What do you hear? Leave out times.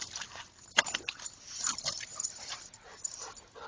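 Dogs panting faintly, with many scattered, irregular small noises.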